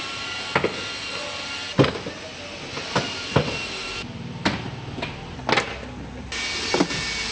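Plastic interior trim panels of a Toyota Avanza being pulled off by hand: about ten sharp snaps and knocks at irregular intervals, as the retaining clips let go and the panels knock against the body, over a steady background hiss.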